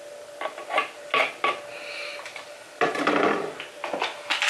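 Plastic bottle cap being fitted and plastic bottles handled on a tabletop: a series of light clicks and knocks, with a brief rustling scrape about three seconds in.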